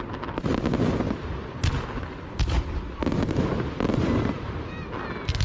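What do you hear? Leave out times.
Aerial fireworks shells bursting in quick succession.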